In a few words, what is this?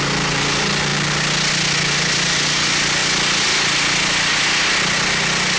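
tractor engine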